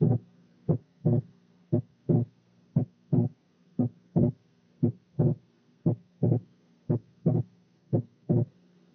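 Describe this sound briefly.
Recorded heart sounds.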